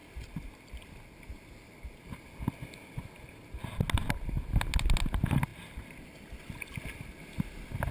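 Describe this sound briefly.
Shallow sea water lapping and sloshing close to the microphone, with scattered faint ticks.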